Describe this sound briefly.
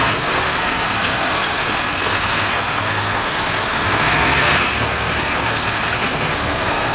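Motor-vehicle engine idling steadily, a low hum under a broad rushing noise, with two brief louder swells.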